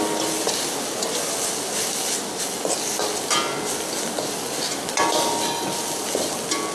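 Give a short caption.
Onion-tomato masala with chilli, coriander and garam masala sizzling in a wok while a spatula stirs and scrapes it, with sharp clinks of the spatula against the pan throughout.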